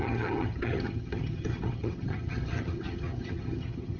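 A spoon stirring tomato sauce in a skillet, with a sharp knock about a second in, like the spoon striking the pan.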